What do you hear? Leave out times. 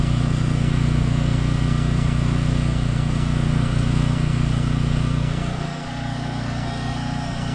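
A small engine running steadily with a low, pulsing hum.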